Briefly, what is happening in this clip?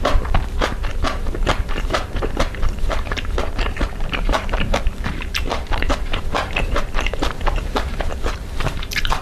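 A person chewing a mouthful of crunchy bean sprouts and seafood, a steady run of crisp, irregular crunches.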